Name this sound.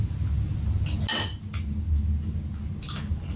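cutlery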